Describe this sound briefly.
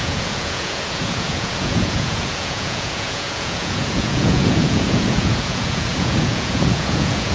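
Wind gusting against an outdoor nest camera's microphone.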